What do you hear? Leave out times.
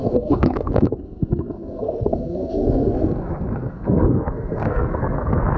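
Water churning and gurgling around a camera held underwater, a muffled, dull rumble.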